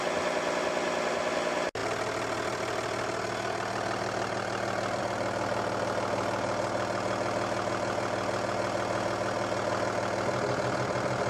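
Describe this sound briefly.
Audi A6 C5's 2.5 TDI V6 diesel engine being started and running, on its first start after a turbocharger replacement.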